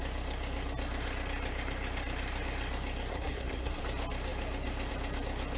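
Farmall 450 diesel tractor's four-cylinder engine running steadily, with an even, rapid firing beat.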